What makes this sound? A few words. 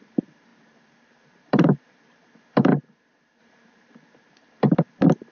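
keyboard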